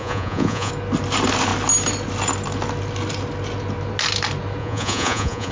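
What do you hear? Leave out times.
A pile of old, partly rusty metal screws clinking and rattling as hands sift through them in a plastic tub and pick pieces out for sorting. The clinks come in irregular clusters of small sharp metallic clicks.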